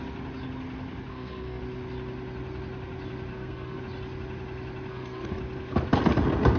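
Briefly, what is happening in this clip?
Rear-loading garbage truck's diesel engine idling steadily.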